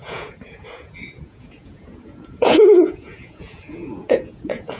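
A person's voice letting out one short, loud cough-like burst with a wavering pitch about two and a half seconds in, followed near the end by three short, sharp vocal sounds.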